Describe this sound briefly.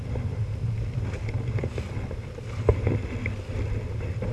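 Wind buffeting the microphone over choppy shallow water lapping and splashing close by, with scattered small splashes and knocks.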